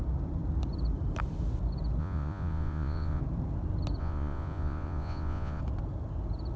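Distant low rumble of a jet airliner climbing out after takeoff. A faint short high chirp repeats about once a second, and there is one sharp click a little under one and a half seconds in.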